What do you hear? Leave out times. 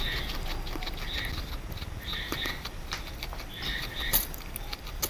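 Guinea pig chewing crisp raw pear chunks.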